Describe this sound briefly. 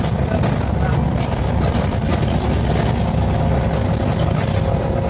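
Inside the cabin of an Irisbus Citelis 10.5 m CNG city bus under way. The natural-gas engine and drivetrain run steadily, their note slowly rising and falling in pitch. Road noise and short clicks and rattles from the cabin fittings come through.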